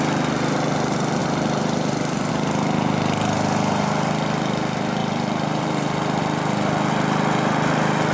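Gasoline push lawn mower's small engine running steadily under load while cutting grass.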